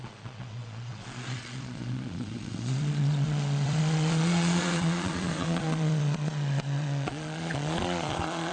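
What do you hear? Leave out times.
Historic rally cars, a Jaguar Mk2 saloon among them, driven hard through corners one after another, engines revving up and dropping back as they shift gears, with some tyre squeal.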